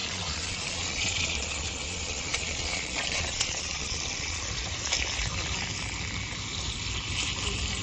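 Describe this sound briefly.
Water running from an open garden hose and spraying onto grass, a steady hiss that does not let up, with a few faint short clicks.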